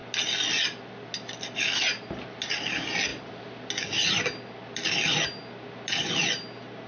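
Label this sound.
blade sharpening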